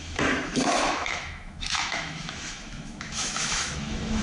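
Handling noises: several light clicks and knocks in the first half as meter test leads and a clamp meter are moved and set down, then a soft rustle.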